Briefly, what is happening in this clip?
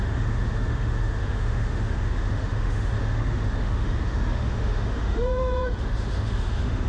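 Heavy diesel buses idling with a steady low rumble.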